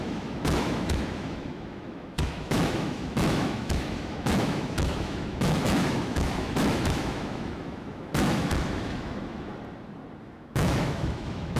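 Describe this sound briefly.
Aerial firework shells bursting in a rapid, nearly continuous barrage: dozens of sharp bangs, many overlapping, each trailing off into a rolling echo.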